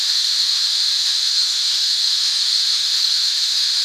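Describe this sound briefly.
White noise played continuously as a sleep and relaxation sound: a steady, high-pitched hiss that does not change.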